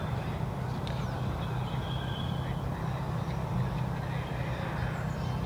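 Steady outdoor background noise with a low rumble, and a faint, thin, high call a couple of seconds in.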